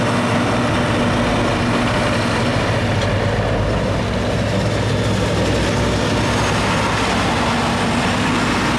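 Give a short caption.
Self-propelled forage harvester chopping standing corn for silage, its engine and cutterhead running steadily: a loud, steady drone with a constant hum in it.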